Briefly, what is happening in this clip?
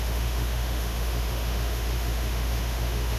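Newborn puppies with their mother in a whelping crate.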